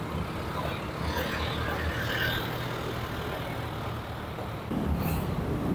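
Street traffic on a busy city road: vehicle engines running and passing. About four and a half seconds in, a nearby engine's hum grows louder.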